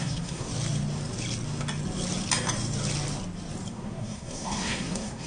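A hand squeezing and rubbing chopped onion, green chillies, ginger and curry leaves with rock salt and coconut oil in a bowl: a faint, irregular rustling as the onion is worked until it softens and wilts.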